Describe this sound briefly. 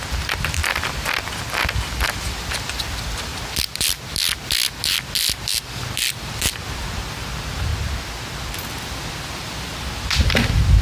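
Plastic knobs and gear wheels on a Power Wheels toy jeep's dashboard panel clicking as they are turned by hand: scattered light clicks.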